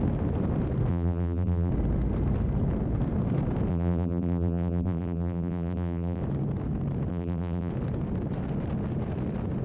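Suzuki Intruder Classic 400's V-twin engine running steadily while riding, with wind rushing over the camera microphone. The sound drops a little in level about halfway through.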